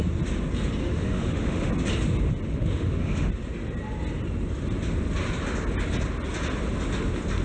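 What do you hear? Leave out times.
Freight train of bulk hopper wagons rolling past: a steady low rumble of steel wheels on the rails, with a few sharp clicks and clanks from the wheels and couplings.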